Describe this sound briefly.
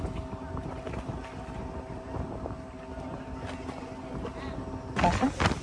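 Boat machinery humming steadily, with several held tones, beside a moored yacht.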